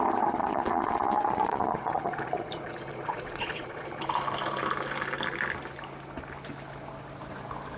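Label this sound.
coffee pouring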